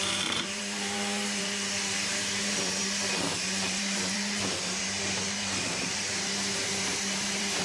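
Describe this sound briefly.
DeWalt 20V MAX DCST922P1 brushless cordless string trimmer running on its high-speed setting: a steady motor and whirling-line whine.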